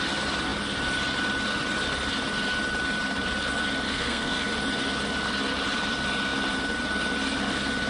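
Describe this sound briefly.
An Airbus AS350 Écureuil helicopter's turboshaft engine and main rotor running steadily on the ground, a constant loud mechanical noise with one steady high-pitched tone held over it.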